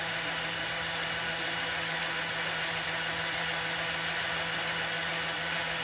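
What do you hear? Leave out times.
Small electric motor and plastic gearing of a Mould King 13106 toy forklift running steadily, driving the string lift of the mast. It gives a steady whine with a low hum.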